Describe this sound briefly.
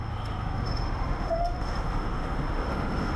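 Steady traffic and riding noise from a Yamaha motorcycle moving slowly through dense city traffic alongside trucks.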